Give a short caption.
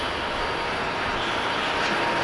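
Airbus A350's Rolls-Royce Trent XWB turbofans at takeoff power during the takeoff roll: a steady jet rush with a thin, steady whine on top.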